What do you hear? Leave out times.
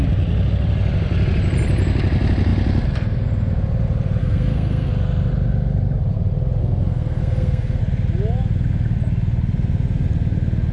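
Motorcycle engines idling close by in a steady low rumble, with faint voices in the background.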